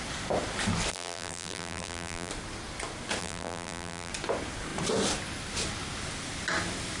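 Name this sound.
gas stove igniter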